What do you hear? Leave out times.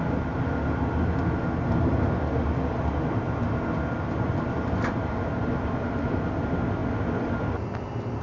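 Steady running noise inside a third-generation ICE high-speed train: a continuous rumble of wheels on rail with rushing noise.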